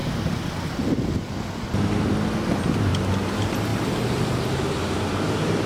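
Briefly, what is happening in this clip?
Road and engine noise of a car driving through city streets, with wind buffeting the microphone.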